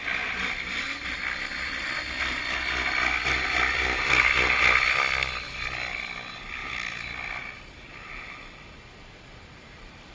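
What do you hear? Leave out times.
Radio-controlled model helicopter flying overhead, its motor and rotor whine rising and falling as it manoeuvres.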